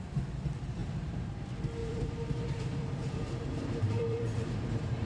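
KRL commuter electric train (ex-JR 205 series) moving slowly through the station yard while shunting, with a steady low rumble of wheels on rail. A steady whine joins in about one and a half seconds in and holds to the end.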